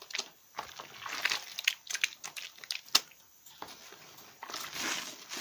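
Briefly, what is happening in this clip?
A soaked bar of soap being rubbed and turned between wet hands in soapy water: wet squishing with crackling foam.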